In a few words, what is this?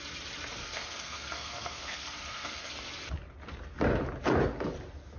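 faucet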